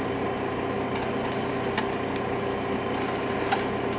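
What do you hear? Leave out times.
Rail motor car's engine running steadily with a constant drone, while its crane unloads. A few metallic clanks and knocks are scattered through it.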